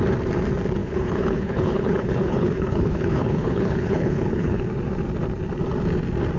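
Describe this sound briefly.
Propane barbecue grill burners burning steadily: a constant rushing flame noise with a steady hum in it.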